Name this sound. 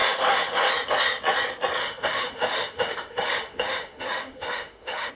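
cough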